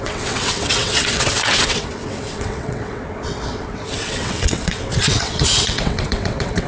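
A paper printout and a sheet of cardboard being handled and shifted on a table: soft rustling, with a brief swish about one and a half seconds in and a run of light taps and rustles in the second half.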